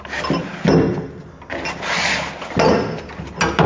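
Canvas tool roll being untied and unrolled on a painted metal floor: cloth rubbing and sliding, with a longer scrape about halfway through, and the steel tools inside knocking against each other and the floor.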